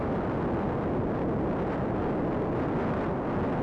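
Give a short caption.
Wind rushing over the microphone of a skier's head-worn camera during a downhill run: a loud, constant roar of buffeting.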